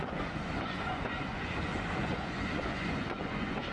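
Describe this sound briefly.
Metropolitan Railway steam tank engine No. 1 and its train of coaches rolling close past, with a steady rumble and clatter of wheels on the rails.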